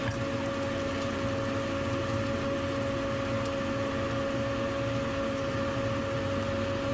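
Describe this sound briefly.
Pork and egg sizzling in oil in a wok over a steady mechanical hum from the stall's burner and fans, with a few clicks and scrapes of the metal spatula against the wok.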